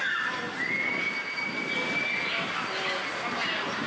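A long, steady high-pitched squealing tone, starting about a second in and holding for nearly two seconds, over the general noise of the football ground.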